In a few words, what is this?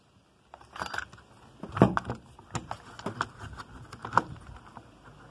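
chainsaw housing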